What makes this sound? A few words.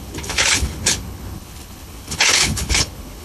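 sword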